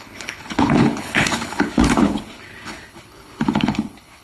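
A few short knocks and rustles of things being handled on a tabletop, with a heavier low thump about two seconds in.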